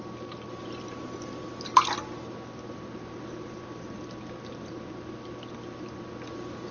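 Vegetable broth being poured and dribbling out of a can punctured on both sides into a measuring cup, with one sharp knock about one and a half seconds in.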